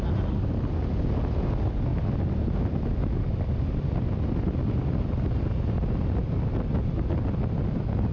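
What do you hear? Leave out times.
Heavy wind buffeting on the microphone while a Suzuki M50 motorcycle cruises at road speed, with the bike's engine and road noise underneath.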